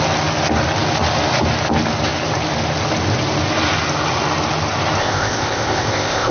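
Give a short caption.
Wooden spatula stirring wilted saag greens in a kadhai.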